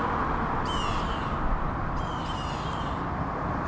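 Smartphone's Magic Finder app sounding its alert, a short high chirping beep repeating about every second and a half, signalling that the Bluetooth tracker tag is out of range. A steady background hiss runs underneath.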